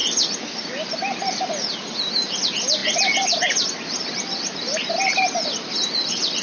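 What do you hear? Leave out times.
Countryside wildlife ambience.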